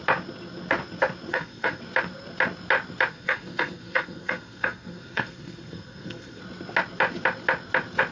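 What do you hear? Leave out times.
A kitchen knife slicing peeled raw potatoes thinly on a wooden cutting board.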